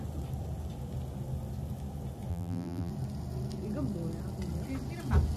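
Beef sizzling on a tabletop grill, a steady hiss, with faint voices behind it and a brief louder knock near the end.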